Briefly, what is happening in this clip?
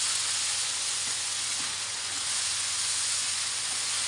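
Long beans and carrots sizzling steadily in hot oil in a ceramic-coated wok, stir-fried until tender, with a few light scrapes and clicks of a metal slotted spoon stirring them.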